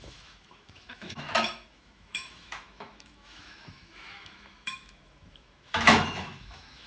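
Knife and fork scraping and clicking against a ceramic plate as food is cut, with a few sharp metallic ticks. A louder knock comes about six seconds in.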